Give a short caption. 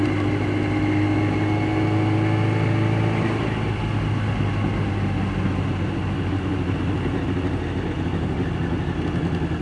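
Yamaha YZF 1000cc inline-four motorcycle engine running at road speed under steady throttle, heard with wind rush on the helmet-mounted microphone.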